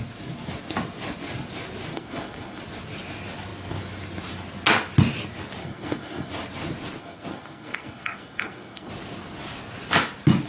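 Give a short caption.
Wooden rolling pin rolling out dough on a counter.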